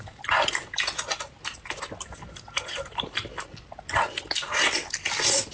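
Close-miked wet eating sounds of a whole octopus: gloved hands pulling the tentacles apart and the eater biting and chewing, a string of squelches, smacks and clicks.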